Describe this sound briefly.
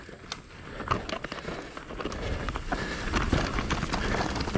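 Mountain bike descending a rough trail at speed: tyres on dirt and rock, the bike rattling, a low rumble of wind and ground noise building up as the pace rises.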